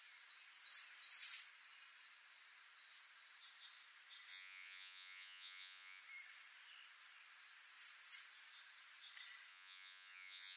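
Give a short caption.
Great tit singing.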